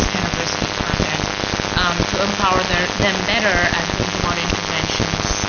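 A person talking faintly, half buried under a continuous dense crackle of noise in the recording.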